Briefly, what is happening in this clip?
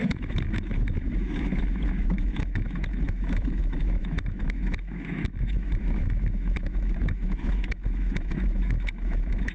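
Mountain bike riding over a dirt forest trail, heard from a camera mounted on the bike: a loud, continuous low rumble with constant rattling and knocks from the bumps.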